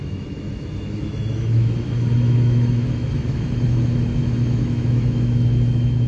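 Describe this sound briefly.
Jet airliner engines running.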